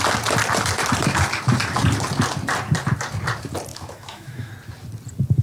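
Applause from the audience, a dense patter of hand claps that thins out and dies away about three and a half seconds in.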